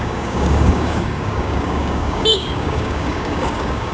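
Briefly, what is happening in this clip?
Motorcycle riding through congested city traffic: steady engine and road noise of the surrounding cars and scooters.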